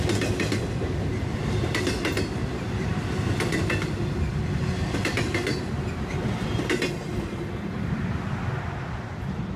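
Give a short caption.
CSX double-stack container freight train rolling past.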